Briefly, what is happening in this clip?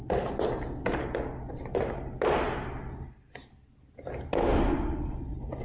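Fencing footwork in sneakers on a hard gym floor: quick, irregular taps of steps and heavier thuds of jump landings, each with a short echo.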